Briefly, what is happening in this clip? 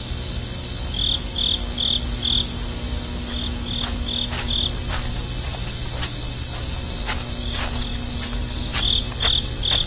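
Crickets chirping in the night, in short groups of three or four quick chirps with pauses between, over a low steady hum and a few faint clicks.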